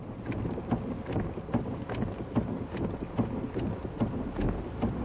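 Tropical-storm wind and heavy rain with a steady low rumble, and a sharp, regular tick about two to three times a second.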